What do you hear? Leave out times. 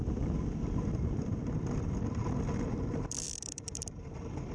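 Ice boat's steel runners rattling and rumbling over the lake ice at speed, a dense, steady clatter.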